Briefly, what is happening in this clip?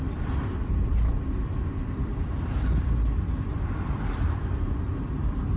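Steady low rumble.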